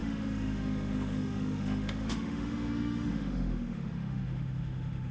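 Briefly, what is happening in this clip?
Mini excavator's diesel engine running under load, its pitch dipping and rising as the machine works.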